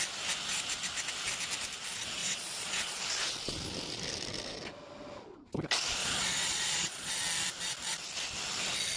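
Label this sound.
angle grinder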